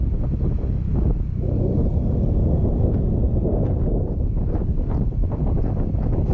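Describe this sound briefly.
Wind buffeting the microphone of a camera on a moving motorcycle: a loud, steady rumbling noise, heaviest in the low end.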